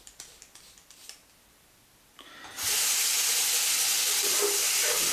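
Bathroom tap turned on about two and a half seconds in, water running steadily into the sink basin, after a few faint scrapes.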